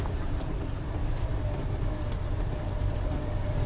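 Semi truck's diesel engine running with a steady low drone as the truck drives across a gravel yard, heard from inside the cab, with a faint steady whine coming in about one and a half seconds in.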